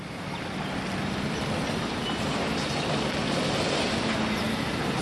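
A short laugh that cuts off abruptly, then outdoor waterfront ambience fades in: a steady rushing of wind and water with a faint low hum.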